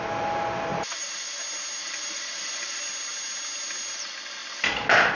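A steady mechanical hum with a few fixed high tones, changing abruptly twice. Near the end come a sharp double knock and a click as hard 3D-printed plastic rocket tube parts are handled and bumped together.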